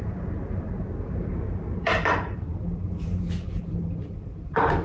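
Metal saucepan and metal caramel moulds knocking against each other and the counter as hot caramel is poured and swirled into the moulds: two pairs of short clinks, one about two seconds in and one near the end.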